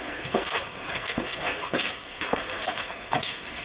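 Footsteps and scuffs on a wet cave walkway: irregular short clicks a fraction of a second apart, the sharpest about three and a half seconds in.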